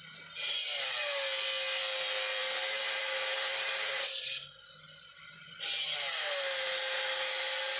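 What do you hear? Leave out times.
Angle grinder with a 4-inch abrasive cut-off wheel cutting through a stainless steel rod in a vise, five cuts one after another. Each cut begins with a falling whine as the wheel bites.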